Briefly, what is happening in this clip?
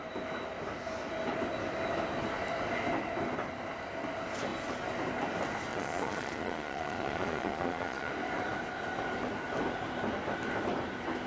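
JR East E231 series electric commuter train running along the line at speed, heard from inside the front car: a steady rumbling running noise with faint steady whining tones over it.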